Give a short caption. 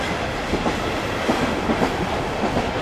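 Long container freight train rolling past, its wagon wheels clicking over the rail joints in a steady rhythm.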